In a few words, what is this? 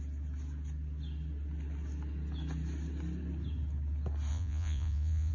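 needle and thread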